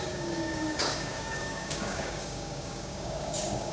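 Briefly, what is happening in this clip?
Steady running noise of a moving passenger vehicle heard from inside.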